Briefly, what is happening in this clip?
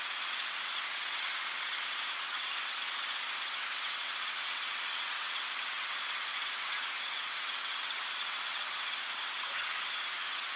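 Steady high-pitched chorus of night insects.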